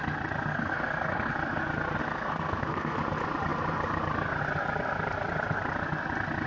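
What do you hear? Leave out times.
Gas rotisserie chicken oven giving off a steady, unbroken mechanical running noise.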